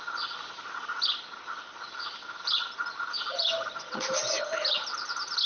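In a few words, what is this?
birds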